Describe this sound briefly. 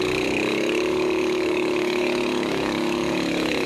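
Quad bike (ATV) engine running under load as it churns through deep mud, its pitch sagging and rising as the throttle is worked.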